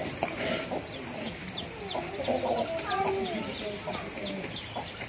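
Chickens clucking in a yard, with a rapid run of short, high chirps repeating about four times a second from a second or so in.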